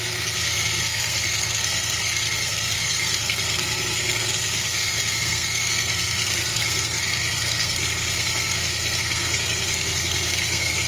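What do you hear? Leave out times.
Ford 5.0 HO V8 idling steadily just after a cold start, breathing through BBK shorty headers, a BBK off-road H-pipe without catalytic converters, and a Pypes Violator stainless catback.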